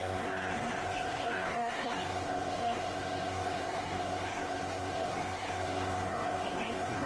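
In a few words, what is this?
bird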